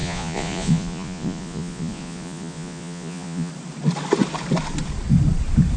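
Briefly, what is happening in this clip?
Choppy low rumble of water and wind against a bass boat's hull and deck.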